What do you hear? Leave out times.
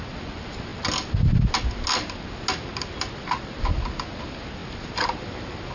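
Light scattered clicks and taps of a metal head gasket being fitted over the cylinder studs onto a Kawasaki ZX-10R engine block.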